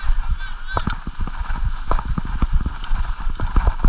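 Mountain bike rattling and knocking over bumpy grass, a quick irregular run of clunks from the frame and parts. In the first second, a few short rising-and-falling squeaks or chirps.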